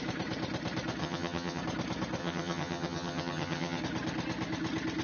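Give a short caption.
A small fishing boat's engine running steadily, with an even, rapid beat.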